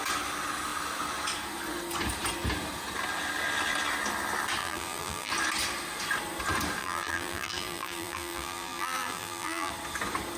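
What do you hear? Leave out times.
Irregular clicks and knocks of metal and a cow's hoof at a hoof-trimming crush, over a faint steady hum.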